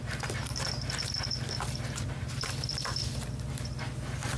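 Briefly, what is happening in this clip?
A kitten's claws scratching and rustling on a woven basket as it tumbles about chasing its tail: irregular light clicks and scrapes over a steady low hum.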